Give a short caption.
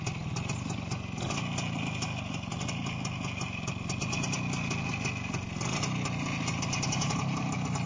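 Neval Minsk 125's single-cylinder two-stroke engine running steadily.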